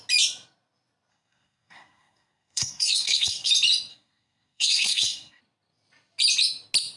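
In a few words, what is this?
lovebird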